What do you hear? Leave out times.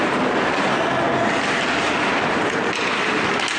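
Ice hockey play: skates scraping on the ice over a steady background din, with sharp clacks of sticks and puck.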